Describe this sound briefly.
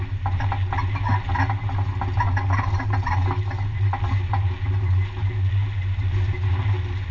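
Pickup truck towing a lawn-care trailer along a road: a steady low drone of engine and road noise, unchanging throughout.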